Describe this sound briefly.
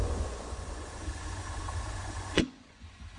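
Triple-break artillery shells from a fireworks cake: a single sharp bang.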